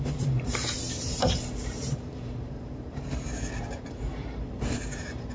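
Fine-point Sharpie marker drawing on paper: several short strokes of the felt tip across the sheet, with one sharp tap a little under one and a half seconds in.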